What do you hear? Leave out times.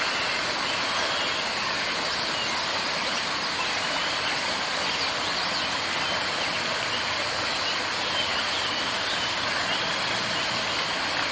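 Steady outdoor ambient hiss.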